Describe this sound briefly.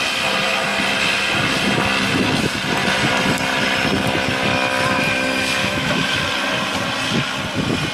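Tandem-rotor cargo drone flying overhead, its two rotors making a steady drone with a pitched hum.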